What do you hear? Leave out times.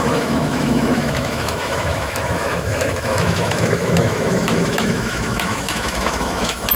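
H0-scale model trains running on the track: a steady whirring rush with light rapid clicking of wheels over rail joints and turnouts.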